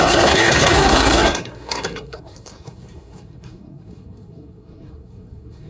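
Electric sewing machine with a walking foot stitching rapidly through a thick quilt binding edge, then stopping suddenly about one and a half seconds in. A few faint clicks follow just after it stops.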